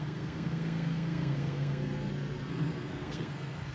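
Low, steady engine hum of a road vehicle, growing louder about a second in and easing off near three seconds.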